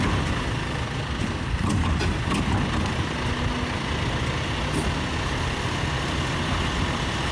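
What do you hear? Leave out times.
Rear-end loader garbage truck working at the kerb: its engine runs steadily under a string of clanks and knocks from the rear bin lifter handling a wheeled bin.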